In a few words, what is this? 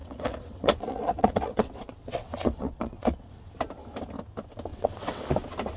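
car seat latch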